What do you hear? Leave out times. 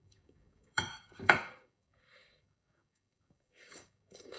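Eating at the table: soft chewing and mouth noises, with scattered clinks of a metal spoon against ceramic plates and a bowl.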